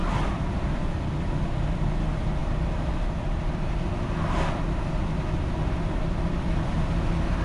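Ford F-550's 6.7-litre Power Stroke V8 turbo-diesel and its road noise, heard from inside the cab: a steady low rumble as the derated engine, towing a heavy trailer, pulls slowly up through highway speed. A few brief whooshes pass over it.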